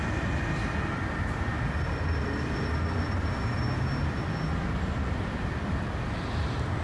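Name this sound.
traffic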